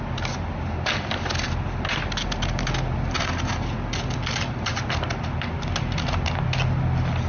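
Small scissors snipping through a sheet of paper in a quick, irregular run of snips, with the paper rustling, over a low steady hum.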